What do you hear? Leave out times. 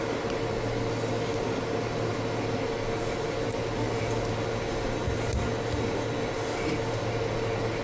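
Steady electrical hum with a constant low tone and a higher tone, like a fan or air conditioner.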